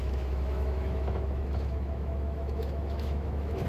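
Interior of a 1991 MAN SL243 city bus under way: a steady low engine rumble with a faint steady whine over it, and a few clicks and rattles from the bodywork.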